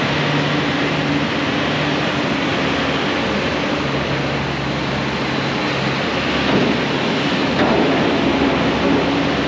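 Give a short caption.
Diesel engines of Caterpillar hydraulic excavators running and working in an excavation pit, their pitch rising and falling with load, over a steady background rumble. A couple of short knocks stand out.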